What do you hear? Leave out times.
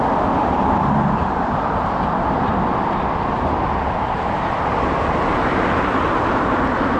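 Steady road traffic noise from cars passing on the street alongside a moving bicycle.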